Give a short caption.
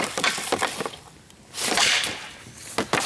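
Repeated hockey shots with a Total One NXG composite stick on outdoor ice: the blade scraping and slapping the ice, pucks cracking off the stick and clattering against the net and frame, in bursts with short quieter gaps between shots.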